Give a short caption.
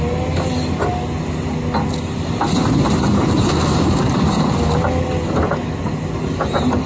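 Caterpillar excavator's diesel engine running steadily under load, with short hydraulic whines that rise and fall in pitch. Scattered cracks and knocks of splintering wood and debris come as the bucket works the demolition rubble.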